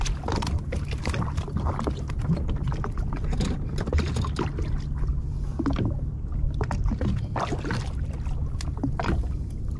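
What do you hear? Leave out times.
Water slapping and lapping against the hull of a drifting jet ski, with frequent short knocks and splashes over a steady low rumble.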